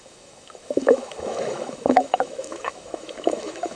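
Muffled underwater water noise picked up by a submerged camera: swishing and bubbling water with a few sharp knocks. It starts about a second in, and the loudest knock comes about two seconds in.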